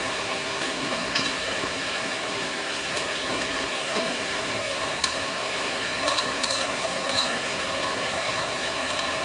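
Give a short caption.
Milling machine running with a steady hum, over which come scattered small metallic clicks and clinks.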